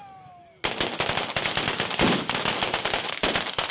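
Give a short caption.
Batteria alla bolognese firecracker chain going off.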